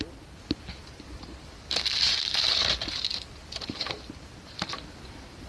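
Close-up handling noise: a few light clicks and knocks, then about a second and a half of crinkling paper starting about one and a half seconds in, and a couple of soft thumps near the end.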